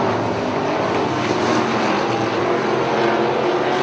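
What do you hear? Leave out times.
Several E-Modified dirt-track race cars' V8 engines running at racing speed around the oval, a steady mixed drone of engines.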